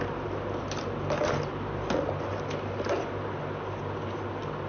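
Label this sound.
plastic toys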